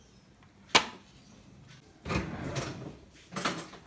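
Kitchen handling sounds: one sharp knock about a second in, then two stretches of rustling and clattering from about two seconds in.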